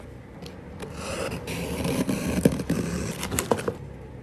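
Brown paper and cardboard parcel packaging rustling and scraping as it is opened by hand and a card is pulled out, with a few sharp crinkles near the middle and end.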